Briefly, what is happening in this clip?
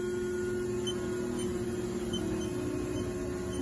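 The spindle of a 2005 Haas Mini Mill CNC vertical machining center running at low speed during a spindle speed test: a steady electric hum and whine.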